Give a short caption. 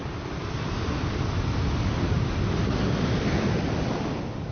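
Ocean waves breaking on the shore.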